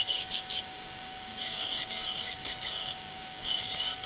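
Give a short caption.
Belt grinder running with a steady whine.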